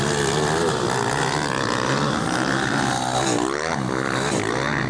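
Motocross bikes' 230 cc four-stroke single-cylinder engines revving hard on the track, their pitch climbing and dropping again and again. About three and a half seconds in, one engine's revs sweep steeply up and fall away.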